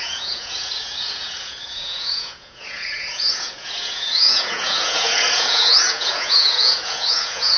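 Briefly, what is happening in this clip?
Racerstar 2845 5900kv brushless motor of an LC Racing short-course RC truck, running on a 2S LiPo: a high-pitched electric whine that rises and falls again and again as the throttle is worked.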